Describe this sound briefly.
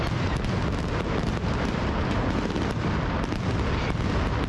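Fallas mascletà firecracker barrage: a dense, unbroken run of bangs going off too fast to count, loud throughout.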